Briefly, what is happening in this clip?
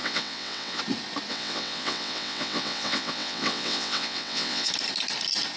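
Small clicks and taps from a Takara Tomy Dream Tomica Batmobile die-cast toy car being handled and turned over in the fingers.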